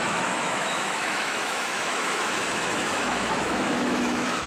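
Street traffic, with red double-decker buses driving past close by: a steady rushing noise that cuts off abruptly near the end.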